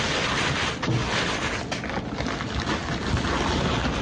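Plastic packaging wrap crinkling and rustling as it is crumpled in the hands, with a brief knock about a second in.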